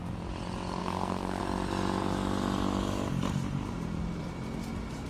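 A dirt bike engine accelerating, its pitch rising, then dropping sharply about three and a half seconds in before it runs on lower.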